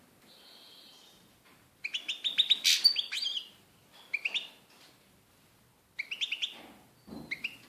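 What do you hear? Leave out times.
European goldfinch singing.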